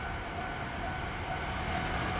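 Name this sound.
level crossing, train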